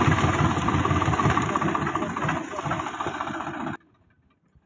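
Farm tractor's diesel engine running steadily as the tractor drives through standing maize. It cuts off abruptly about four seconds in, leaving near silence.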